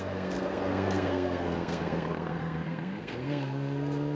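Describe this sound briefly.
Skoda Sport racing car's engine under hard acceleration uphill. The revs fall.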